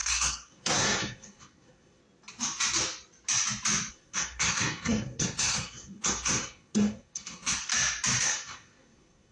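Short, irregular metal-on-metal scraping strokes as the cut edges of a metal Wiremold raceway are deburred to take off their sharp edges, a dozen or so strokes with brief pauses between them.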